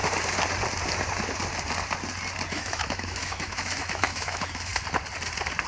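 Horse galloping through shallow water, its hooves splashing in quick repeated strikes.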